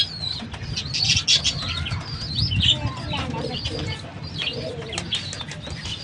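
Birds chirping and calling in short scattered bursts, with a pigeon cooing now and then, over a low steady rumble.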